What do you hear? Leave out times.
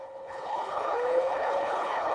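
Gauge 1 model Crocodile electric locomotive starting up.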